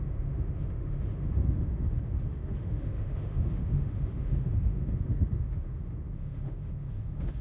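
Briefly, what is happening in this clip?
Car driving steadily on a paved road, heard from inside the cabin: a continuous low rumble of engine and tyre noise.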